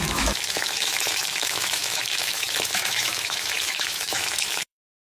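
Pieces of batter-coated chicken deep-frying in coconut oil in a wok, a steady sizzle full of fine crackles. It cuts off suddenly about four and a half seconds in.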